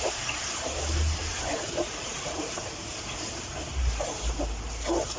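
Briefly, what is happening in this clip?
Spiced chicken pieces sizzling in a pot on the stove with a steady hiss.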